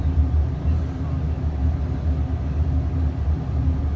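Steady low rumble with a faint hum, with no drum strikes or cymbals sounding.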